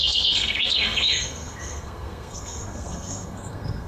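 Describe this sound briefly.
High-pitched bird calls.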